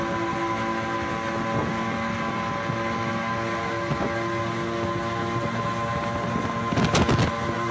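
Suzuki two-stroke pickup engines running flat out at a steady, unchanging pitch at highway speed. A short cluster of loud sharp cracks comes near the end.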